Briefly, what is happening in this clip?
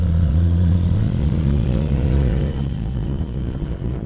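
Wind rush and engine noise from riding a Honda ADV 150 scooter among a group of motorcycles.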